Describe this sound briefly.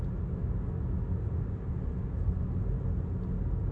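Steady low rumble of a car's tyres and engine heard from inside the cabin while driving on a paved highway.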